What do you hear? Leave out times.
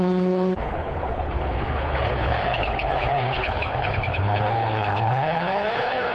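Modern turbocharged rally cars driven hard on tarmac. The engines rev up and drop in pitch at each gear change, in several separate passes cut one after another.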